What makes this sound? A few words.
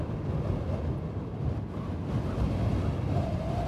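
wind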